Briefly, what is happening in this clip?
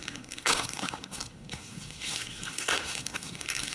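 Clear plastic shrink wrap being crinkled and torn off a small stretched canvas, with several sharp crackles of the film amid softer crinkling.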